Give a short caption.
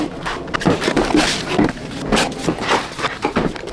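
Cardboard boxes and paper packaging being handled and unpacked by hand: irregular rustling, scraping and light knocks of cardboard.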